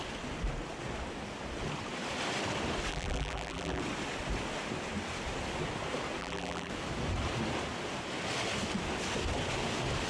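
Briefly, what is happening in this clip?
Sea surf washing and surging among concrete tetrapod blocks, with wind gusting on the microphone.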